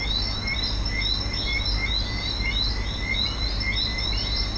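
Nature ambience of small chirping animal calls, short rapid chirps repeating about two or three times a second over a steady high whine and a low hum.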